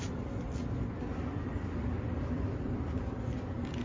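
A few crisp crunches of raw lettuce leaves being bitten and chewed, over a steady low background rumble.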